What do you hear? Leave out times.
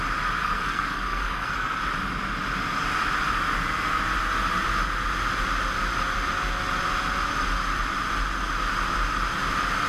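Steady wind rush and a 50 cc motorcycle engine, heard from a helmet-mounted camera while riding.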